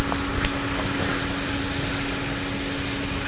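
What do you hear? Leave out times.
A motor running steadily: an even hum that holds one pitch throughout, over a constant background hiss.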